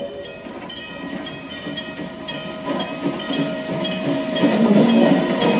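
Canadian Pacific 2023 steam locomotive getting under way, its exhaust chuffing about twice a second over a steady steam hiss, growing louder as it draws nearer.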